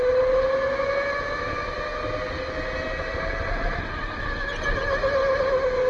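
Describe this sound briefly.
Electric go-kart motor whining under power, its pitch rising slowly as the kart accelerates.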